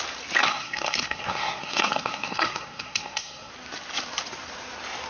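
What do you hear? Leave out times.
Split pieces of firewood knocking together as they are set down on a pile: a handful of sharp, irregular wooden clacks.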